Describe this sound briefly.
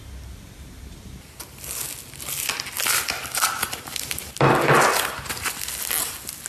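Red textured slime being squeezed, stretched and pulled apart by hand.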